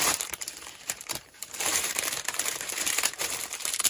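Clear plastic packaging of a cross-stitch kit crinkling as it is handled, in irregular spells with a short pause about one and a half seconds in.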